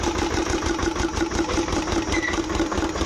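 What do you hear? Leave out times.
An engine running steadily with a fast, even beat.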